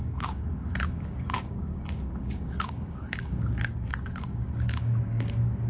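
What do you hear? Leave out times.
Raw basmati rice being chewed.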